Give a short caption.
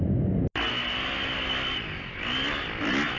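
Motocross dirt bike engine revving hard, heard through a helmet camera, in several short clips cut together.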